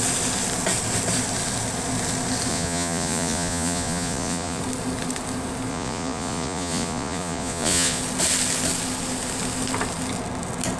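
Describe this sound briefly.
Beef sizzling steadily on a hot cast-iron griddle plate, with a few sharp clicks scattered through.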